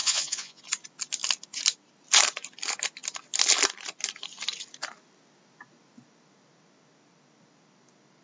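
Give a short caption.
Hands opening a hockey card pack and handling the cards.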